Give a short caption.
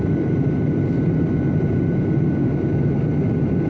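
Jet airliner cabin noise heard by the wing during descent: a loud, steady low rush of airflow and turbofan engine, with a faint steady high whine above it.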